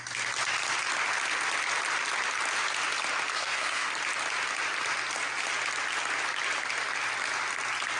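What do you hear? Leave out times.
Audience applauding.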